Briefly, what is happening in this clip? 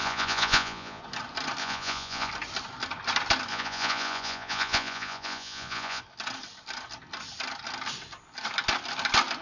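Bench-top terminal crimping press clacking over and over as its ram comes down on brass terminals fed from a strip, in irregular runs of sharp clicks over a steady machine hum.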